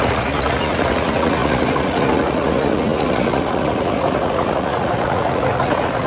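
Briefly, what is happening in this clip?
Engines of classic cars and hot rods running at idle as they roll slowly past one after another, a steady low engine sound.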